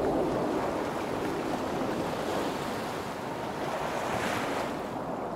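Ocean surf with wind, a steady wash of noise that slowly fades, with a brief brighter swell of hiss a little after three and a half seconds in.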